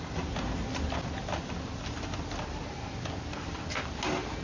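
Electrical tape being wrapped around a wire joint and the wires handled: faint, irregular light clicks and crackles, with one sharper click near the end.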